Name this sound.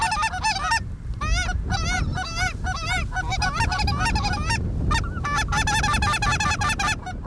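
goose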